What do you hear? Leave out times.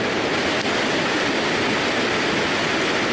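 Mudflow of rock debris and water pouring down a mountain scree slope: a loud, steady rushing noise without let-up.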